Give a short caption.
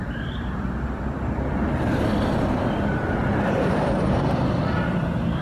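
Motor vehicles passing on a road.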